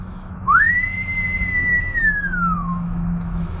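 A person whistles one long note: a quick rise, a held tone, then a slow glide back down.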